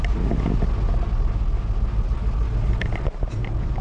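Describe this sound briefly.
A river boat's inboard engine running with a steady low rumble.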